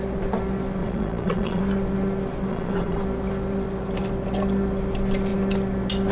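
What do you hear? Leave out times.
Home-canned chicken being scraped out of a glass quart jar with a spatula and dropping into a pot of pasta and peas.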